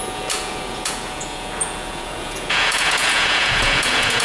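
A few light metallic clicks as Cleco fasteners are handled in an aluminium aircraft frame, then a steady hiss starts abruptly a little over halfway through.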